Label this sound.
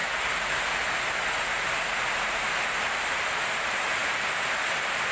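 rain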